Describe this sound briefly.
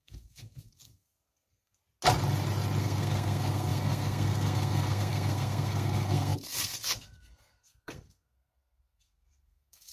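Bench drill press switched on.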